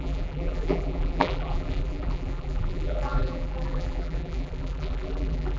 power station of art, Shanghai - soundwalk
Walking in the museum's top floor, Sleeping man snoring, Then go into the coffee shop cracking into the interior, Binaural recording, Zoom H6+ Soundman OKM II (Power Station of Art 20131202-4)